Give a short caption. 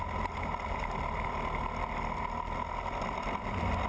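Racing kart engine running hard at speed, its pitch rising and falling continuously, with heavy low rumble from wind and vibration on the onboard microphone.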